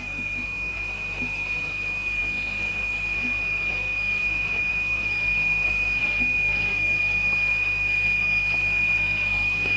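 Steady high-pitched sine tone from the oscillator that drives the vibrating plate, making the sand stream in travelling waves. The tone slowly grows louder, over a faint low hum.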